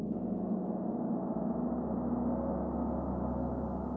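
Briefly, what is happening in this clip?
Large chau gong played with two felt mallets.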